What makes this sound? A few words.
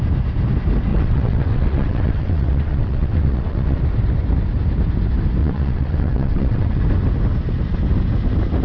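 motorcycle wind noise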